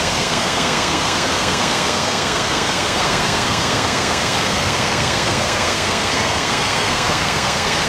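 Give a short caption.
Steady, loud rushing noise of a blast furnace casting floor during tapping, with molten iron running from the taphole. It stays even throughout, with no distinct knocks or tones.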